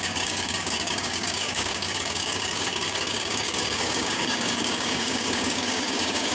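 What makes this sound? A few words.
race car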